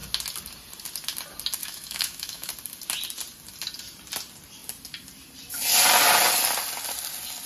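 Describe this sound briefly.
Fenugreek seeds crackling in hot mustard oil in a cast-iron pan: a run of quick, sharp pops.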